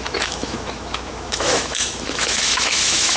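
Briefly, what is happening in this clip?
Close-miked eating of pepperoni pizza: biting into a slice and chewing with wet, crunchy mouth sounds, in short irregular bursts.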